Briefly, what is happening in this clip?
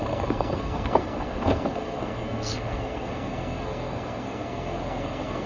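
2022 Toyota Tundra TRD Pro's twin-turbo V6 running at low revs as the truck crawls slowly over a gravelly dirt mound, with a few sharp crunches of stones under the tyres.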